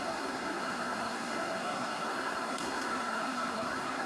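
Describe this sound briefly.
A steady machine-like whir and hiss that does not change.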